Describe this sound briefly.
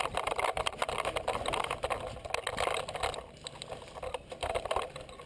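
Airsoft electric guns firing rapid full-auto bursts.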